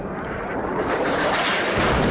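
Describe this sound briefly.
Airstrike explosion.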